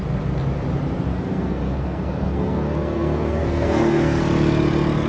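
Road traffic running steadily, with one motor vehicle passing close: its engine and tyre noise grow louder about three seconds in and ease off near the end.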